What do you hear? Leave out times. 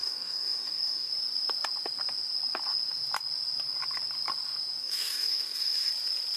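Night insects trilling in one high, unbroken tone.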